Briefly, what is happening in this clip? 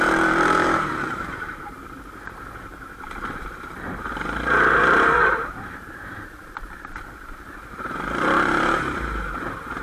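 Quad bike (ATV) engine running.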